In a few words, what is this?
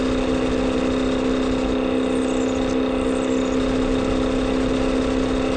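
hum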